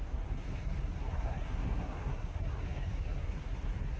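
Steady low rumble of a cruise ship's engines and machinery, with faint voices of other people in the background.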